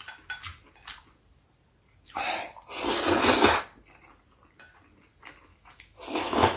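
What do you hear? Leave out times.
Close-up eating of Chapagetti black-bean noodles.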